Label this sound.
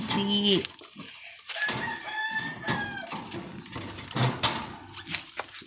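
rabbit cage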